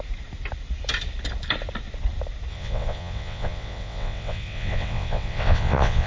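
Scattered short knocks and clicks over a low steady rumble, with a louder cluster of sharp knocks near the end.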